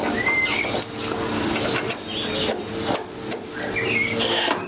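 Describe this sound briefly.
Metal rubbing and scraping with small clicks as an ER32 collet and its nut are fitted to the collet chuck and an 8 mm ground steel bar is slid into the collet by hand.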